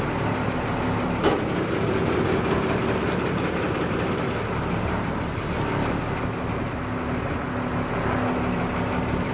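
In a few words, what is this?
boat engine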